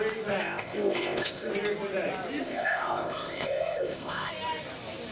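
Overlapping chatter of several people talking at once, with scattered light clinks and knocks.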